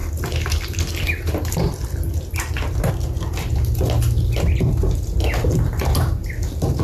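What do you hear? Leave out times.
Ducklings dabbling in a shallow plastic tub of water, bills splashing, slurping and clicking against the plastic in irregular bursts.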